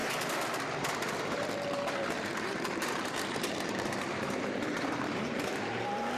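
Drift car sliding with its engine revving hard and its tyres squealing on asphalt, with many sharp pops through the middle.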